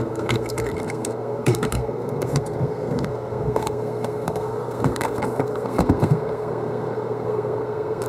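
Irregular clicks and taps of plastic LEGO pieces as a brick-built jet is handled and set down on a baseplate, most of them in the first two-thirds, over a faint steady hum.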